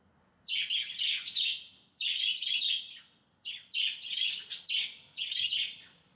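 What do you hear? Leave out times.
A flock of budgerigars chattering.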